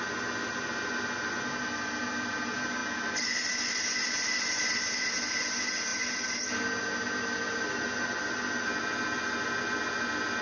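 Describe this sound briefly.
CNC-converted Optimum 180x300 mini lathe running under program with a steady whine from its motors while it turns a white plastic workpiece.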